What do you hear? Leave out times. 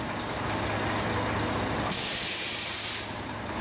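Volvo FH 540 truck's diesel engine idling steadily, with loud hisses of compressed air from its air suspension as the ride height is adjusted.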